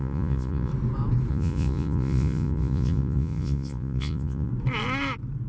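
Steady low rumble of a car's engine and road noise heard inside the cabin while driving, with a short voice sound about five seconds in.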